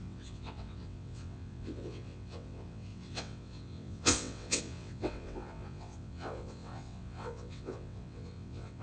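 Scattered light clicks and taps as hands press and handle a homemade heart-pump model of plastic cups, straws and a stretched balloon, with two sharp, louder snaps about halfway through.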